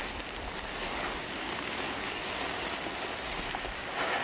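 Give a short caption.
A rice-milling machine running while rice grains pour through its hopper.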